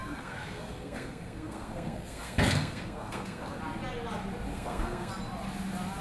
Zhongzheng Rd., Xizhi Dist., New Taipei City - Traditional markets